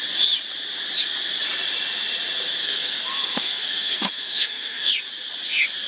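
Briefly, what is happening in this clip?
Steady high-pitched drone of insects, with a dozen or so short, high squeaks scattered through it, each falling quickly in pitch.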